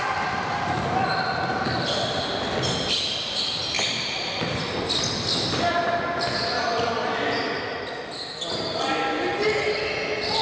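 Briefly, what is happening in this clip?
Game sounds in a large sports hall: a basketball bouncing on the wooden floor as it is dribbled, mixed with players' voices calling out across the court.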